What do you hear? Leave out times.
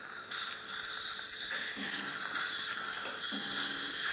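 Dental implant surgical drill in a contra-angle handpiece boring the implant site in the jaw bone.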